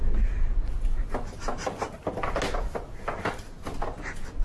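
A round woven lid scraping and knocking in short, irregular strokes across a tile floor as a turtle underneath pushes it along.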